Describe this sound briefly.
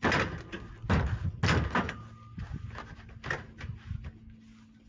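Loud knocks and clanks of steel cage parts being handled and fitted, several sharp hits with quieter rattling between them.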